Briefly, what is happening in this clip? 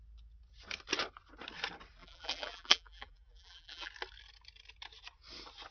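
Scissors snipping paper while the corners of a paper envelope are rounded off.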